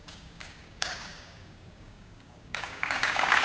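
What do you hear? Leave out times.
A few dull thuds and a sharp slap from a wushu competitor's stamping feet and striking hands on the carpeted competition floor, in a large, echoing hall.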